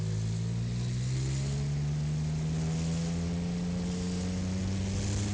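Yamaha Tracer 900 GT's inline three-cylinder engine pulling steadily under way, its pitch rising slowly as the bike gathers speed, with a hiss of wind rush on the helmet-mounted camera.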